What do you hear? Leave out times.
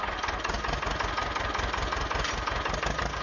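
Small engine running with a fast, even putter.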